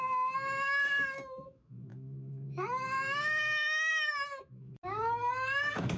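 Orange tabby cat yowling at another cat: three long drawn-out calls, each rising then held, with a low growl in the pauses between them, a hostile warning. Near the end the yowling cuts off.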